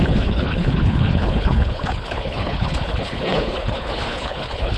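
Wind buffeting the microphone with a low, uneven rumble, over the wash of river water moving past a small drifting boat.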